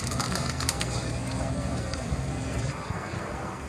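Indistinct voices of people milling about, with a steady low rumble underneath and a few faint clicks in the first second.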